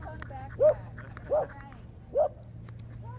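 A dog barking repeatedly, four short barks spaced under a second apart, over a steady low hum.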